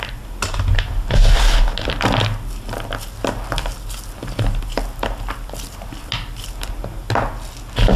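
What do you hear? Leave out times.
Hands squeezing and rolling a crumbly chopped-pecan mixture in a bowl, giving irregular crackly rustling and crunching as the crumbs are pressed together.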